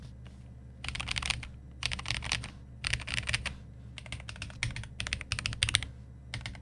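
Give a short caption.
Typing on a Kyria58 split mechanical keyboard with lubed Drop Holy Panda tactile switches and DSA doubleshot keycaps.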